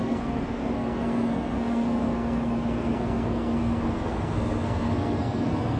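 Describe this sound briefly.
N700 series Shinkansen pulling slowly out of the station.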